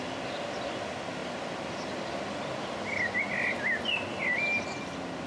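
A songbird sings one short phrase of quick, varied warbling notes just past the middle, over a steady outdoor rushing noise.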